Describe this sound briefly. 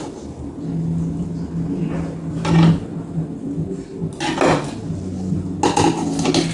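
Stainless-steel slotted serving spoon clinking and scraping against a cooking pot and ceramic plates as rice is scooped and served. The clinks come at irregular intervals.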